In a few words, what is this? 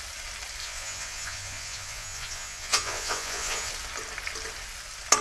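frying food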